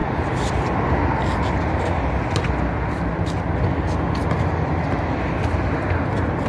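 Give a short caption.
A steady low rumble of outdoor background noise, with a few scattered sharp thuds of a basketball bouncing on the concrete court.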